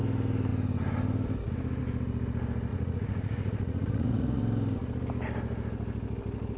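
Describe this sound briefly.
CFMOTO 450MT's parallel-twin engine running at low speed.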